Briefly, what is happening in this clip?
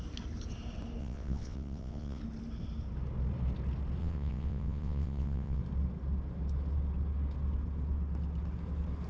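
Steady low rumble of wind and open water around an inflatable kayak at sea, with a faint steady hum underneath.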